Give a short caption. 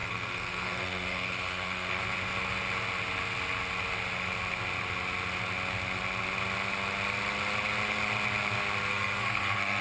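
Powered paraglider (paramotor) engine and propeller running steadily in flight, a constant pitched drone.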